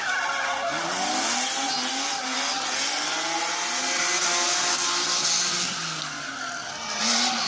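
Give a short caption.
Drift car engine revving up and down while its tyres squeal through a slide.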